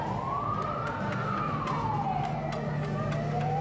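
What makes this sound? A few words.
siren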